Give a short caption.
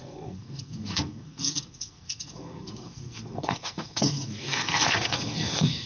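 Scattered light clicks, knocks and rustles of a person handling things and shifting about.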